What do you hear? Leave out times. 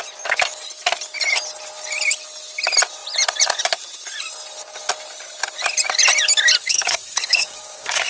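Hand rivet gun working on an aluminum window frame, giving a series of sharp clicks as the rivets are pulled and snap. Short, high, wavering squeaks and chirps come and go between the clicks.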